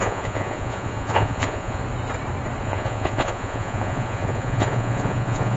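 Silicone spatula stirring in a nonstick pan: faint, irregular light clicks and taps against the pan over a low steady hum.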